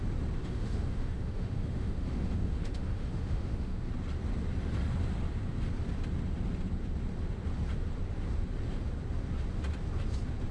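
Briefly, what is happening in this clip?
Steady low drone of a Mercedes Actros truck cruising at motorway speed, with engine and tyre noise heard from inside the cab.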